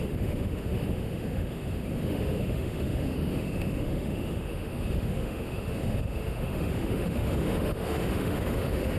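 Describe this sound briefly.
Steady wind buffeting and road rumble on the microphone of a GoPro HD Hero mounted on a moving vehicle.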